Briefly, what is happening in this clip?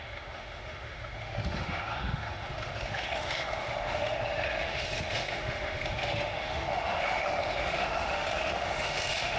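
Class 33 diesel locomotive's Sulzer eight-cylinder engine working under power as it hauls a passenger train past.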